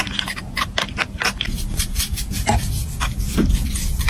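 Metal spatula scraping and prising crumbled pressed powder out of a compact's metal pan, making irregular small clicks and scrapes, several a second, as the chunks break loose and drop into a glass dish. The sharpest click comes about two-thirds of the way through.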